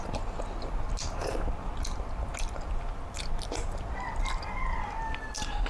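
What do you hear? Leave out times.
Close-miked chewing with wet mouth clicks throughout.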